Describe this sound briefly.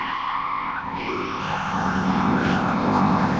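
Rear-wheel-drive Suzuki race car's engine held at high revs, heard from inside the cabin.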